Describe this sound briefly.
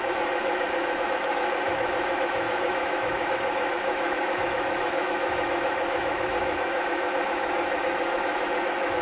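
Cine film projector running: a steady mechanical whirr with a hum and hiss that never changes.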